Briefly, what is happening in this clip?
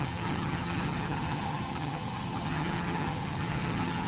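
Massey Ferguson 241 DI Dynatrack's three-cylinder diesel engine running steadily under load, pulling a seven-tine cultivator through the soil.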